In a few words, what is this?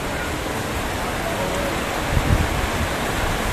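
rain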